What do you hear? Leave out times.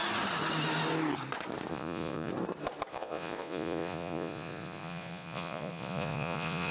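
Rally cars driven flat out, one after another: engines revving hard, their pitch climbing and dropping again and again through gear changes and braking.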